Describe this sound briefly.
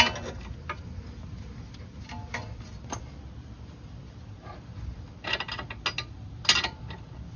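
Irregular metallic clinks and clicks of a wrench on the stabilizer link nut at the front strut of a Chevy Volt as the nut is tightened, some coming in short quick runs.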